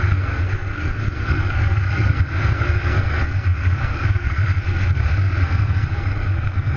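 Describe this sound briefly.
Suzuki DR200's single-cylinder four-stroke engine running steadily as the dirt bike is ridden over a rough trail.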